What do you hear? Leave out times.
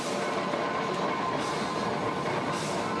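Climax geared steam locomotive running along the track: a steady, loud rattling clatter of the locomotive and its wheels on the rails.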